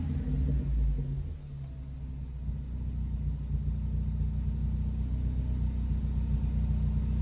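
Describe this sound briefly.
2013 Ford Focus ST's turbocharged 2.0-litre four-cylinder idling through a 2.5-inch Magnaflow exhaust.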